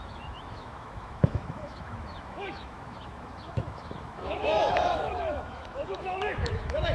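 A short referee's whistle at the start, then a football struck once with a sharp thud about a second in. Players' shouts follow a few seconds later, over low wind rumble on the microphone.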